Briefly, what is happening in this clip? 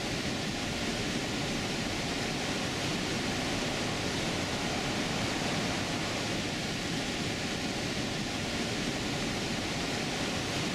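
Steady roar of the Iguazú Falls' cascades, a broad rushing noise.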